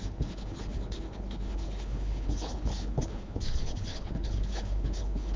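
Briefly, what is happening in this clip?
Felt-tip marker writing on paper: a run of short scratchy strokes as words are written out, over a steady low hum.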